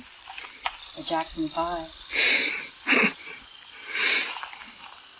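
Soft, wordless human voice sounds: a few faint murmured, wavering calls, then breathy puffs and a short sharp breath about three seconds in.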